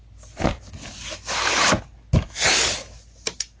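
A VHS cassette being slid out of its cardboard sleeve: a sharp click, a scraping rustle of cardboard against plastic, another click and a shorter rustle, then a few small ticks near the end.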